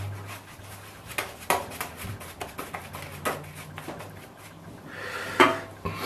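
Omega shaving brush painting lather onto a bald scalp: soft, scratchy bristle rubbing with a few scattered clicks, louder for a moment about four and a half to five and a half seconds in.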